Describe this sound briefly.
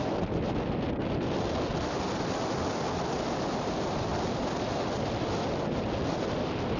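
Wind buffeting the camera microphone: a steady, loud rushing noise.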